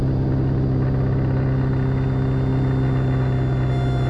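Light aircraft's engine and propeller droning steadily, heard inside the cockpit during the landing approach. A faint thin higher tone joins about three and a half seconds in.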